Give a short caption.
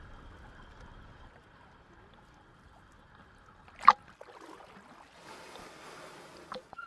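Swimming-pool water lapping and sloshing close up.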